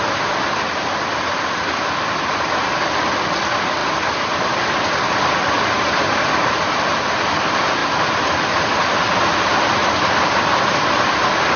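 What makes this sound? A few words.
rain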